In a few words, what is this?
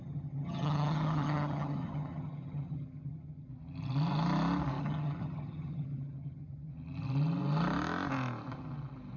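car engine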